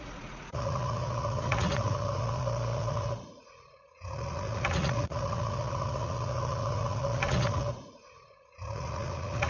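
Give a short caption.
Construction-machine engine sound running at a steady pitch in several stretches, cut by two short breaks.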